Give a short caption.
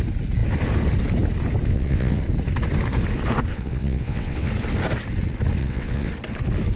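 Wind buffeting a handlebar-view action camera's microphone as a hardtail mountain bike rides down dirt singletrack, over a steady low tyre rumble with scattered short knocks and rattles from the bike.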